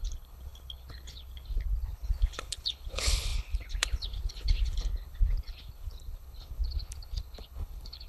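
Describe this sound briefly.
Small wood fire crackling in a folding stainless box stove, with scattered sharp pops, while birds chirp in the background.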